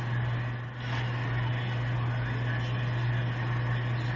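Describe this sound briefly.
A steady low hum with a haze of noise.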